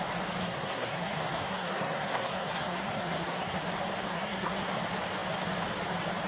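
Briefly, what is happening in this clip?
Water rushing steadily over a small concrete dam spillway and down its apron.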